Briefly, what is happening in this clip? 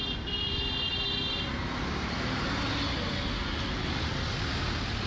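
Street traffic on a wet road: a steady mix of auto-rickshaw engines and tyre noise.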